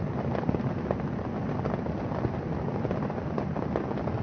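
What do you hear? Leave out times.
Heavy rain falling steadily on the tent, heard from inside: a dense, even patter with now and then a louder drop.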